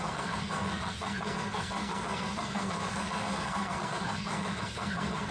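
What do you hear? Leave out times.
Narrow-gauge steam locomotive working, a steady run of exhaust beats with hissing steam.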